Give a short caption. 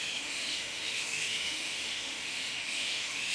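A roosting flying fox colony, mostly grey-headed flying foxes, calling: a dense, continuous chorus of many overlapping high-pitched squabbling calls.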